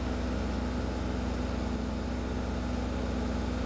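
Fire engine's diesel engine running steadily at idle, a low even hum with a fine regular pulse.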